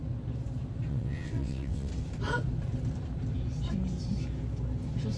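High-speed passenger elevator of the Ostankino TV tower on its ride: a steady low rumble and hum from the moving car.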